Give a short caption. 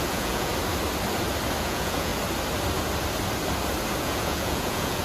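Waterfalls: a loud, steady rush of falling water.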